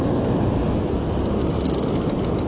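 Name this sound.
surf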